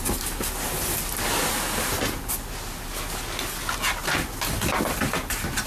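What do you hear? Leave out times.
Small objects being handled and moved about on a desk: scattered rustling, clicks and light knocks.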